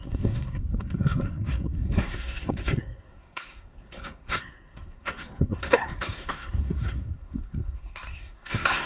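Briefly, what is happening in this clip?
Metal clinking and scraping as nested stove pipe sections are pulled out of a portable Gstove wood stove's firebox and set down, with sharp clicks between short scraping rushes.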